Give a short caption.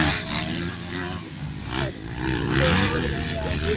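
Motocross dirt bike engines revving, their pitch rising and falling as the throttle is worked.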